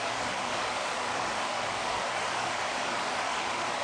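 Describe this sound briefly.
A steady rushing noise, like running water, with a faint steady high whine running under it.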